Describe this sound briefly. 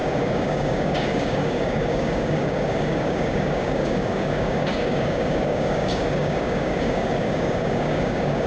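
Steady rumbling room noise of an indoor ice rink.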